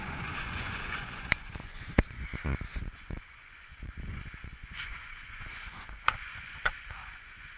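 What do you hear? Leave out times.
Skis hissing and scraping over snow on a fast downhill giant slalom run, mixed with wind rushing over the action camera's microphone.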